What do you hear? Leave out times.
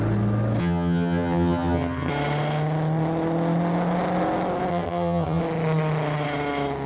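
Renault Clio 2 RS four-cylinder engine heard from inside the cabin, pulling hard around a race circuit at a steady drone.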